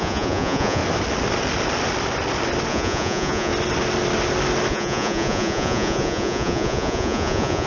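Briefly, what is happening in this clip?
Dirt late model race car's GM 602 crate small-block V8 running at racing speed, heard from inside the cockpit as a loud, steady din.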